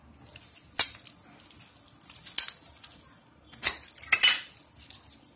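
Zippo windproof lighter being handled: its metal lid and case clink and the chrome insert is slid out of the case, giving four sharp metallic clicks with light scraping between them.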